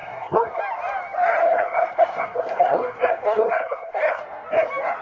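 A pack of sled dogs in harness barking, yipping and whining together in a continuous, overlapping chorus of many short calls: the excited noise of teams waiting to be let go on a run.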